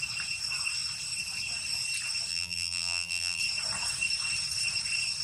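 Steady high-pitched insect chorus with several unbroken ringing tones, and faint scattered clicks underneath.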